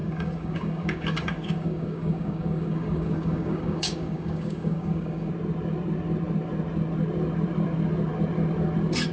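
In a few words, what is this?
sink stopper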